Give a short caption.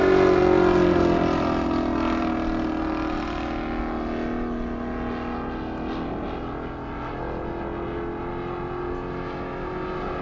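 A radio-controlled scale warbird's 120 cc Fiala FM120i2 engine and propeller running in flight overhead. Its engine note rises and falls in pitch and loudness as the plane flies past and turns.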